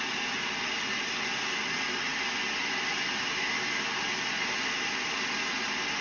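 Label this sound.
firework fountain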